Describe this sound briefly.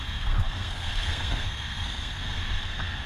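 Heavy wind buffeting on the camera microphone over the BMW R 1200 GS Adventure's boxer-twin engine running, as the bike rides along a dirt track. The rumble stays steady, while a higher rushing tone swells and fades with speed.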